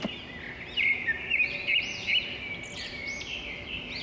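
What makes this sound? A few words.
bird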